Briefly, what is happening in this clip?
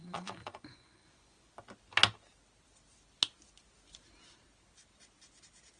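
Marker nib scratching lightly over small pieces of card stock as they are coloured, broken by several sharp clicks and taps as pens and paper pieces are handled on the desk.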